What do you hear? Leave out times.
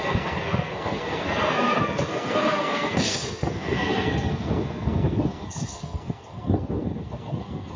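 Indian Railways ICF electric multiple unit (EMU) local train passing close by, wheels clattering over the rails with some wheel squeal.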